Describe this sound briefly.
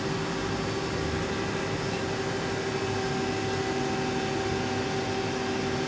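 Hyd-Mech H14A automatic horizontal band saw running, a steady mechanical hum with several constant tones over an even noise.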